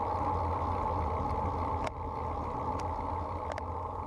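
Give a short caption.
Wind rushing over an action camera's microphone and road-bike tyres rolling on asphalt make a steady noise.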